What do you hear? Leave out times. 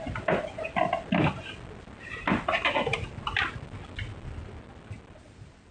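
A spinning reel and rod being handled in a wooden boat.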